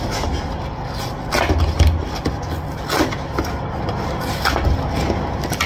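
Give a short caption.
Kraft cardboard takeaway box being pried open by hand.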